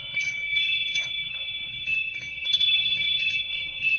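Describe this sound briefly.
Wind chimes ringing continuously: a cluster of several high tones struck over and over in irregular flurries.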